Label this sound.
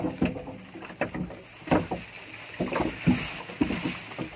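boat hull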